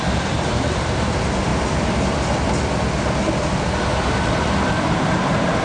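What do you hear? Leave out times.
Tram running along its rails: a steady, loud rumble of wheels on track.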